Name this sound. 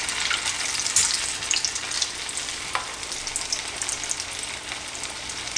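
frying oil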